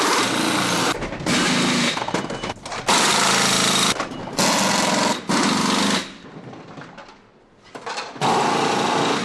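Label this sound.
impact wrench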